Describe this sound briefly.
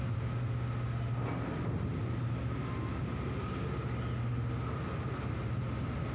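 Steady drone of heavy dockside machinery during container loading onto a ship: a strong low hum with a thin higher whine above it.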